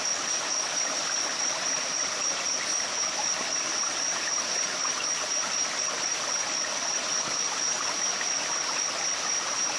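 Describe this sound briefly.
Rainforest animal chorus: a continuous high-pitched, finely pulsing trill runs over a steady hiss of other calling creatures.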